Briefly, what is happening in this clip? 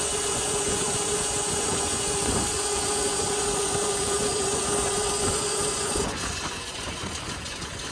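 Volcon Grunt electric motorcycle riding at speed.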